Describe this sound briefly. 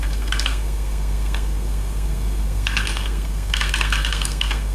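Typing on a computer keyboard.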